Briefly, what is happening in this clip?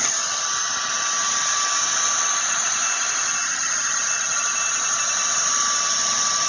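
Sculpfun S30 Pro diode laser engraver running a plywood engraving job: a steady hiss of air-assist air and fans with a thin steady whine under it. The noise drops.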